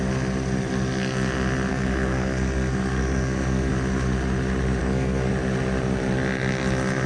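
The Ford Tri-Motor's three radial engines and propellers at takeoff power, a steady pulsing drone heard from inside the cabin as the plane lifts off and climbs.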